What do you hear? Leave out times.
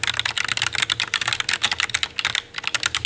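Roccat Vulcan II Mini and Vulcan II Mini Air keyboards with Titan II optical switches and ABS keycaps, keys pressed in turn as short clusters of clicks.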